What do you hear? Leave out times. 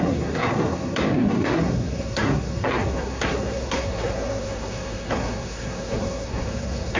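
Irregular sharp metallic knocks and clanks from a steel smoker trailer as its hinged sheet-metal cover is raised and footsteps land on the steel-mesh deck.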